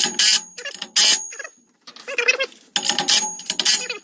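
Cordless ratchet run on a muffler clamp's U-bolt nut: short bursts of motor whine and metallic clicking, three quick ones in the first second and a half, then a longer run about three seconds in, as the exhaust clamp is tightened.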